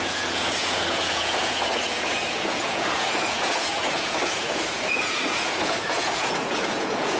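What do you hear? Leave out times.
Freight train wagons rolling over a railway bridge: a steady rumble, with the wheels clattering over the rail joints and now and then a short wheel squeal.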